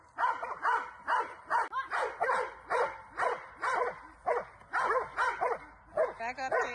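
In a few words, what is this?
dog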